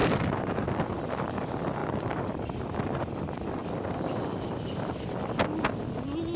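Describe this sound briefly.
Wind rushing and buffeting over the microphone of a phone carried on a moving motorcycle, a loud steady noise with a few brief gusts.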